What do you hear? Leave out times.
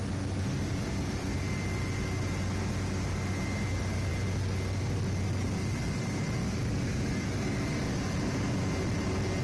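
Single PT6A turboprop engine and propeller of a Cessna 208 Grand Caravan at takeoff power, heard inside the cabin through the takeoff roll and climb-out: a loud steady drone over a deep propeller hum.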